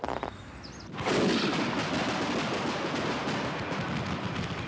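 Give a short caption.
Fireworks going off: after a steady hiss, a series of sudden loud blasts with ringing, crackling tails.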